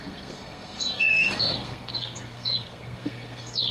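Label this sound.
bird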